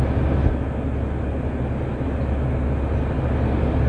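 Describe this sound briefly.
Steady low drone of a NABI 416.15 40-foot diesel transit bus heard from inside the cabin while under way, with engine, drivetrain and road noise.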